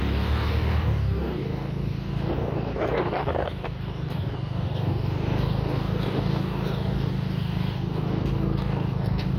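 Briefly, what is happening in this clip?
A motor vehicle engine running, its low rumble shifting in pitch.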